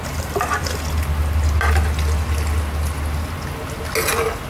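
Cooked chiles and their cooking liquid being poured from a clay pot into a glass blender jar, with a few light knocks and clinks of the pot against the jar, more of them near the end.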